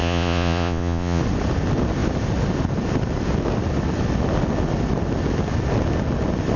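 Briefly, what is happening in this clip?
Radio-controlled model jet passing in flight, its whine rising and falling in pitch.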